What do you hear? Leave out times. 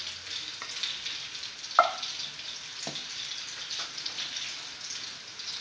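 Steady sizzle of food frying in hot oil.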